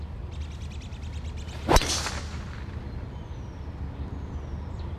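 Golf club striking a ball off the tee on a par-four tee shot: one sharp crack about two seconds in, with a brief bright ring after it.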